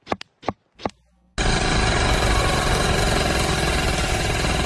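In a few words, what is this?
meme audio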